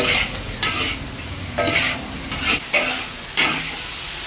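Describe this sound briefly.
A long metal spatula scraping and turning small river fish with chili, garlic and ginger in a large iron wok, the food sizzling in hot oil.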